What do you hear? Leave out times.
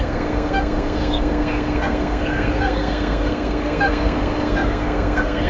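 Many short bird calls and chirps scattered throughout, faint, over a steady low hum and rumble.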